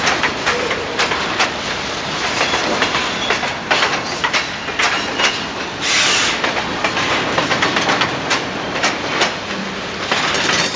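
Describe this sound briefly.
Conrail freight cars rolling past with a steady clickety-clack of wheels over rail joints.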